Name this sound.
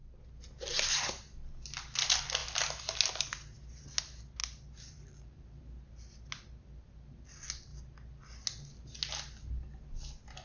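plastic bag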